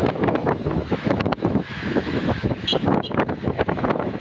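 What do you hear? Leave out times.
Heavy, gusty wind buffeting the microphone of a phone filming from a moving vehicle, over steady road and engine noise.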